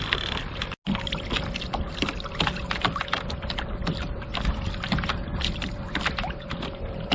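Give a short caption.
Wind buffeting the microphone and choppy water slapping against a motorized kayak's hull as it moves along, with a faint steady hum from its motor.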